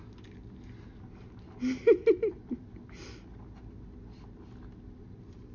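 A small dog eating from its food bowl lets out a quick run of four or five short grunts about one and a half seconds in, followed by a brief sniff.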